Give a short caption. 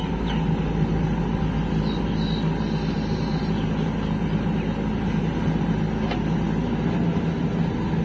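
Diesel engine of a JCB 3DX backhoe loader running steadily while it loads soil into a tractor trolley, with a few short knocks.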